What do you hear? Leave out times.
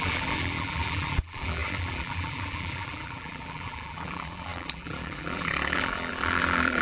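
Dirt bike engine close to the microphone, revving up and down over and over as the bike rides a rough dirt trail, with a few sharp knocks along the way.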